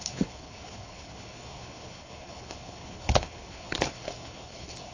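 Kitten playing with a clothespin: a few soft knocks and taps of paws and body on the floor. Two light taps come near the start, a louder thump about three seconds in, and two more just after it.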